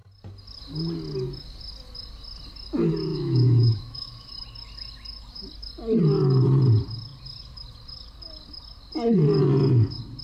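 A lion roaring: four long calls about three seconds apart, each falling in pitch, over steady high-pitched insect chirring.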